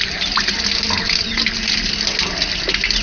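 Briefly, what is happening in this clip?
Water running from an outdoor tap and splashing as cassava roots are rubbed clean by hand under the stream.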